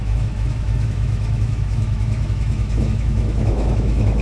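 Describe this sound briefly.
Carbureted 350 small-block V8 with headers and Flowmaster dual exhaust idling with a steady low note.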